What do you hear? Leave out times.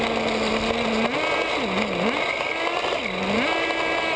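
Small nitro (glow-fuel) two-stroke engine of a Traxxas Nitro 4-Tec RC car, heard from on board, buzzing through repeated throttle bursts that rise and fall in pitch.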